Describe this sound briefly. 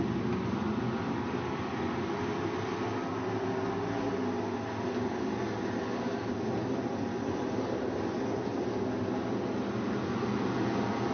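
A pack of dirt-track Super Stock race car engines running loud and continuous, their pitch rising and falling as the cars accelerate and lift around the oval.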